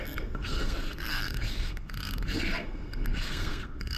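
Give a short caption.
Daiwa Certate SW6000 spinning reel making repeated short bursts of mechanical clicking and whirring as line is worked against a fish holed up under a rock. A steady low rumble of wind and water runs underneath.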